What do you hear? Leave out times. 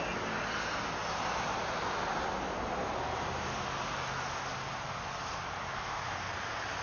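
Road traffic: cars passing on the road, a wide rush of tyre and engine noise that swells and fades several times.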